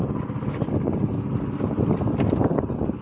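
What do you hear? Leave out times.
A small wooden fishing boat's engine running steadily under way, mixed with wind and water splashing along the hull.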